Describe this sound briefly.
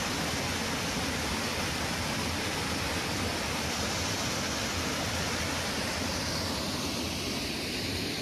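Small forest-creek waterfall pouring over a rock ledge into a pool: a steady rush of falling water, its tone shifting slowly now and then.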